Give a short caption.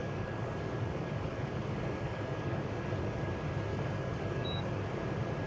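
Steady fan-like background noise with a thin steady whine.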